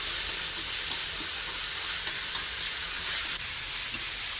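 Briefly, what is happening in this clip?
Food frying in a steel wok: a steady sizzling hiss, with scattered scrapes and taps of a wooden stirrer against the metal.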